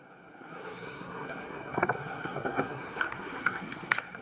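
Steady background noise that fades in over the first second, then scattered light clicks and knocks from a landed walleye being handled in a landing net.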